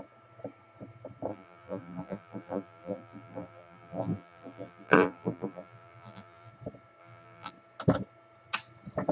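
Irregular clicks and knocks of hand tools working at a portable band saw's handle to pry it off, the loudest a few sharp knocks about halfway and near the end. A faint steady hum runs underneath.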